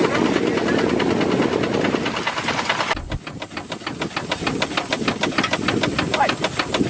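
Small steam launch's engine running at a quick, even beat, with a hiss of steam. The sound changes abruptly about three seconds in, and the beat is plainer after that.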